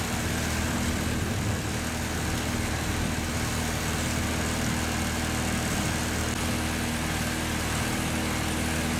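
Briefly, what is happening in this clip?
Boat engine running steadily, an unbroken even drone.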